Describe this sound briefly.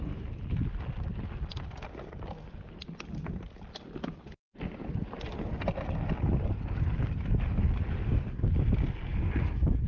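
Mountain bike riding fast down dirt singletrack: wind rushing over the camera microphone, tyres rolling on dirt and the bike rattling and clattering over bumps.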